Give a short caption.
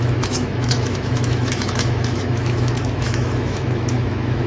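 Foil trading-card pack wrapper crinkling and tearing as the pack is opened and the cards are slid out: a run of short crackles over a steady low hum.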